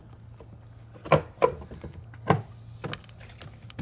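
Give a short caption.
Sharp knocks and clicks of hard plastic being handled: a removed RV toilet and a spray bottle of cleaner. They come at irregular spacing.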